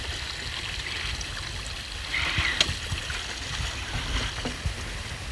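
Water washing and splashing against a small sailboat's hull at sea, with a low wind rumble on the microphone. A louder swash comes about two seconds in and another near the end.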